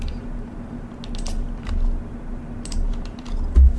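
Scattered light clicks and taps from a computer keyboard and mouse in use, with a low thump near the end and a faint steady hum underneath.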